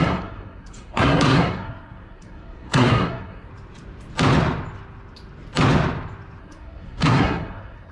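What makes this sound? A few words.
gunshot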